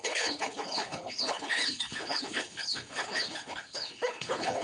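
Chickens clucking, with a run of short, high, falling calls about twice a second and scattered clicks.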